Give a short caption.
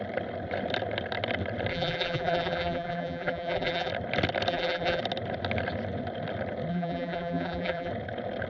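Mountain bike riding over a bumpy dirt track, heard from a camera mounted on the bike: a steady rush of wind and tyre noise with frequent irregular clicks and rattles from the bumps.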